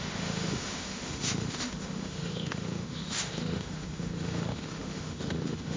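Ginger-and-white domestic cat purring, a low steady purr in a run of pulses while it is stroked. Two short sharp clicks, about a second in and again past halfway, the second the loudest sound.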